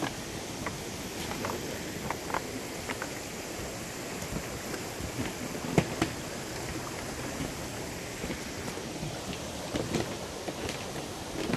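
Steady rushing of a shallow stream, with irregular clicks and knocks of footsteps on a bamboo footbridge; the sharpest knock comes about halfway through.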